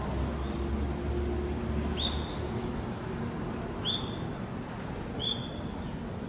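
Three short, high-pitched animal calls, each dropping slightly in pitch, spaced about one and a half to two seconds apart.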